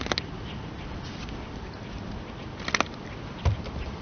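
A few scattered clicks and knocks on a boat, with a louder thump near the end, as a just-landed smallmouth bass is lifted aboard and handled, over a steady low background of wind and water noise.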